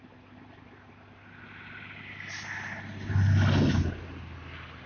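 Truck engine running steadily, then swelling much louder for under a second about three and a half seconds in, with a few short hisses.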